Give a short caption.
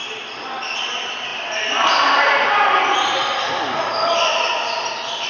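Basketball game on a hardwood gym court: a ball bouncing, sneakers squeaking in quick short glides, and indistinct calls from players and spectators, all echoing in the gym.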